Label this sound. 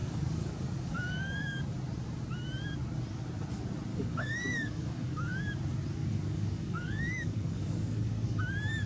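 monkey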